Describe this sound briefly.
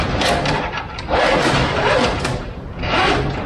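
Steel aircraft control cable being pulled and fed through a wooden fuselage frame, scraping and rattling in several separate bursts.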